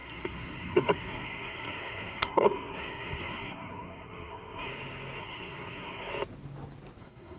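Two-way radio static: a steady hiss that starts suddenly and cuts off about six seconds in, with a few sharp clicks around one and two seconds in.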